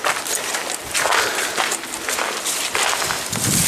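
Footsteps on dry grass and dead leaves: a few uneven steps with rustling between them.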